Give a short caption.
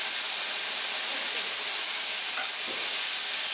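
Steady sizzling of dry-rubbed steaks searing on a hot cast iron grill pan.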